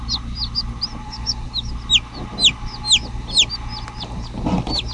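Newly hatched chicken chicks peeping: a quick run of short, high-pitched chirps that fall in pitch, several a second, loudest in the middle.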